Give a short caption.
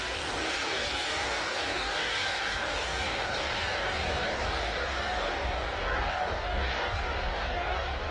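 Boeing 777 jet engines on a takeoff roll, a high whining tone over a deep rumble.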